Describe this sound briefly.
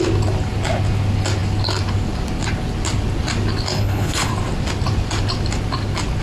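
A person eating close to the microphone: quiet chewing and crunching of raw vegetables and papaya salad.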